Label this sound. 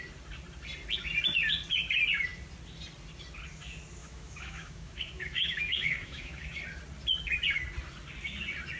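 bulbul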